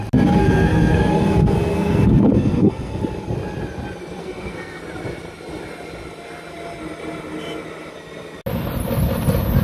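Diesel engines of heavy construction vehicles rumbling on a dirt road, loudest in the first three seconds, fainter through the middle, and changing abruptly near the end.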